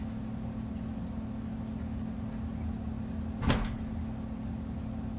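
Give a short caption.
Steady low electrical or appliance hum.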